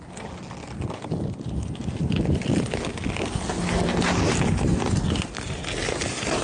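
Hyper Wave mountain bike being ridden over pavement, heard from close to its frame: a steady rolling rush with scattered clicks and rattles, getting louder about one and a half seconds in.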